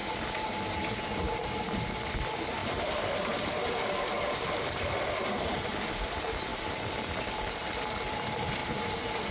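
Electric golf buggy driving along a paved path: a steady faint motor whine over a low rumble of tyres and wind, with small rattles.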